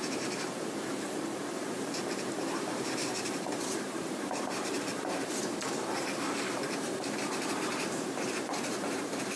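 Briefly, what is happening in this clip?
Pencil scratching on paper in continuous writing strokes, with a few small sharper ticks, over a steady low room hum.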